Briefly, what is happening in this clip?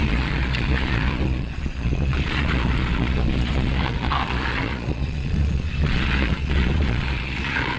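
Mountain bike ridden fast down dirt jump lines, heard through a camera on the bike: heavy wind buffeting on the microphone over the rumble of knobbly tyres on packed dirt, rising and falling in loudness with the terrain.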